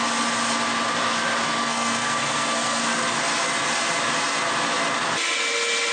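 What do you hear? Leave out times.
Tormach CNC mill spindle running while a tool bores holes in an aluminium plate, a steady machine whine with a few held tones over a constant hiss, with coolant sprayed from a nozzle at the cut.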